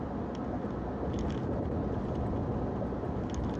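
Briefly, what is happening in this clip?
Steady road noise inside a car cruising at highway speed: an even rumble of tyres and engine with no change in pace.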